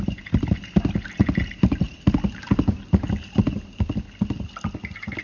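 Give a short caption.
Clip-clop of horse hoofbeats.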